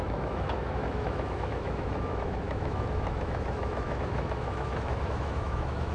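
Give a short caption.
Heavy diesel earthmoving machinery running steadily.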